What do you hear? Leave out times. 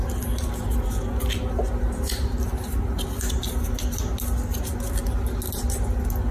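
Scissors snipping a plastic drinking straw: short sharp snips at irregular intervals over a steady low hum.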